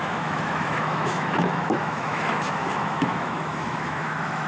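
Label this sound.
liftgate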